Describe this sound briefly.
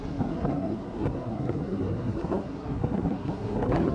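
Long Island Rail Road electric commuter train passing over a level crossing.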